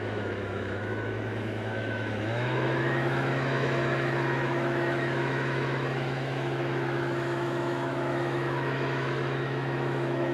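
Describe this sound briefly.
Leaf blower running steadily at full speed.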